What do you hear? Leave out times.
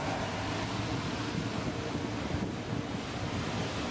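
Steady whir and hum from JR Freight EF210 electric locomotives standing at a platform with their cooling blowers running.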